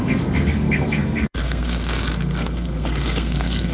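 Small birds chirping, a quick run of short repeated chirps about three a second, until a sudden cut about one and a half seconds in. Then a plastic courier mailer bag crinkling and rustling as hands handle it.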